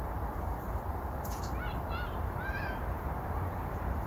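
Steady wind rumble on the microphone, with a brief rustle about one and a half seconds in and then a bird calling a few short, high chirped notes.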